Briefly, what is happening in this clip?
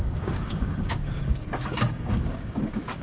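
Wind and water against a small boat's hull, a steady low rumble, with scattered light clicks and knocks.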